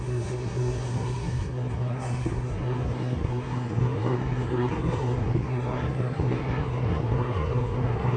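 A Sydney Trains B-set (Waratah Series 2) double-deck electric train standing still, its onboard equipment giving a steady low hum.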